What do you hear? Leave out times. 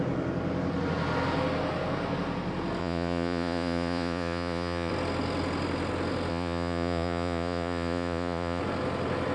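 JCB 542 telehandler's diesel engine running steadily as the machine works.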